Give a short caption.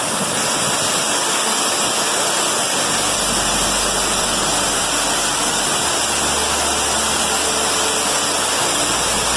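Steady rushing of a waterfall, white water pouring and splashing over rocks.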